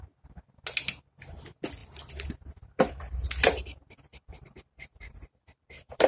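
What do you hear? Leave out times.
Metal hand tools clinking and rattling against the rear brake caliper and each other: irregular short clanks and scrapes.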